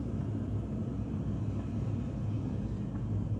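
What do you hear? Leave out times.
Steady low rumble of a car driving slowly, heard from inside the cabin: engine and tyre noise on a paved road.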